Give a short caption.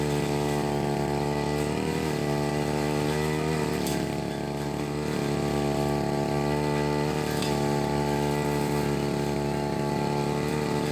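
Backpack brush cutter running at high speed while cutting thick grass. Its engine pitch dips briefly several times.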